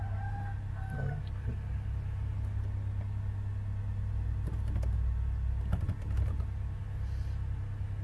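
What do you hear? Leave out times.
Computer keyboard typing.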